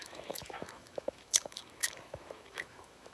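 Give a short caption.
Soft mouth clicks and smacking noises right at a phone's microphone, scattered irregularly, with a few short stretches of faint breathy hiss.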